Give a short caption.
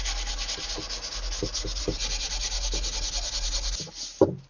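Hand-sanding a bare wooden rifle stock with sandpaper.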